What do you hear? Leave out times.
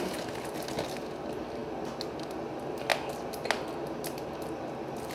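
Stiff plastic shrink-wrap crinkling and crackling as it is picked at and peeled off a Blu-ray case, with scattered small clicks; the wrap is stubborn and hard to get off.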